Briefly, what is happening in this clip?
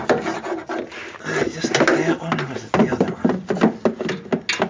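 Hand socket ratchet clicking in quick runs as nuts are run down and tightened on a Ford 8-inch differential housing, with short pauses between runs.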